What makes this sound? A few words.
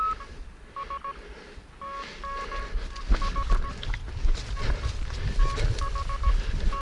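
radio receiver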